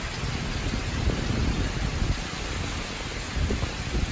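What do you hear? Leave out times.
Heavy rain pouring and strong gusting wind of a downburst thunderstorm, with uneven low surges throughout.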